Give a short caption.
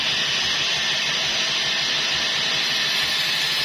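Band sawmill blade cutting through a log: a steady, loud hissing rasp over the running drive motor.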